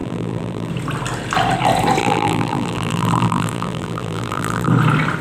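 Blended amla and lemon juice pouring from a plastic mixer jar through a plastic strainer into a glass, a steady splashing trickle, with a sudden louder knock near the end.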